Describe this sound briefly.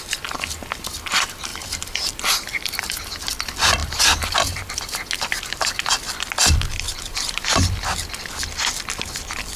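Small maltipoo dog crunching and chewing dry food from a plastic bowl, with sharp irregular crunches.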